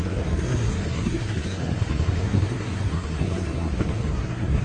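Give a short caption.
Steady low street-traffic rumble with wind on the microphone and faint voices.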